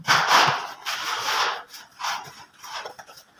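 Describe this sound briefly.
Hand spatulas scraping glue out of a bucket and spreading it along the slats of a wooden door frame, ready for the door skins to be pressed on: a series of scrapes.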